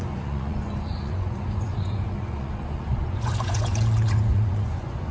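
Dolphin Nautilus robotic pool cleaner working at the pool wall, its pump jet churning and trickling water at the surface over a steady low hum. A louder stretch of sloshing comes about three seconds in and lasts about a second.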